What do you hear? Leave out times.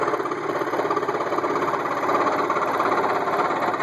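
Ryobi benchtop scroll saw running at about 1,000 strokes a minute, its blade cutting a curved puzzle-piece line through a wooden board.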